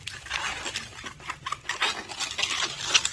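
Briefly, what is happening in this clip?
Inflated latex modelling balloon rubbing and creaking under the hands as it is twisted into small pinch-twisted bubbles, in a run of irregular scratchy strokes.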